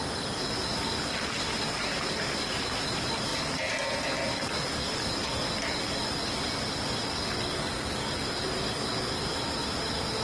TNUA, 29 July.7pm
record at, 29 July, 2008.7pm.
Taipei National University of the Arts
Taipei City, Taiwan